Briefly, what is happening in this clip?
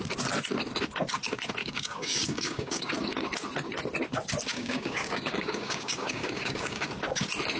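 Close-miked eating sounds: wet chewing and lip-smacking of a cheese-filled corndog and molten cheese, with many quick irregular clicks and smacks.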